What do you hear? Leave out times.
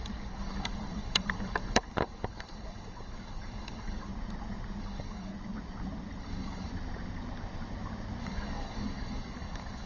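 Steady rain falling on garden foliage under a low, even rumble, with scattered sharp taps of drops.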